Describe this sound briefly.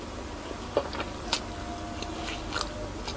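A person biting and chewing braised pork spare ribs held in the hands, with many sharp, irregular clicks and crunches of mouth on meat and bone.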